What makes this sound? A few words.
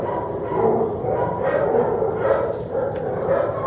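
dog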